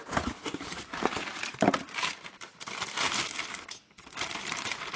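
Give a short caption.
Wires and quick-connect spade terminals being pulled off a Carrier furnace control board and the board worked loose from its sheet-metal mount: an irregular run of clicks, rattles and rustling of wire and plastic.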